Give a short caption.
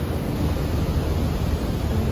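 The Rhine Falls, a large river waterfall, with its water rushing and crashing over rocks in a loud, steady, unbroken noise.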